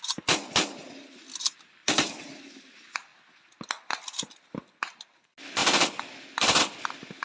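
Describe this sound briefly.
Rifle fire in a firefight: many sharp shots, some single and some in rapid bursts.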